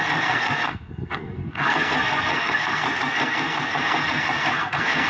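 Mini sewing machine stitching fabric: its small motor runs with a steady whine and a fast even ticking. There is a run of about a second, a brief blip, then a longer run of about three and a half seconds that stops near the end, switched on and off by pressing the foot pedal by hand.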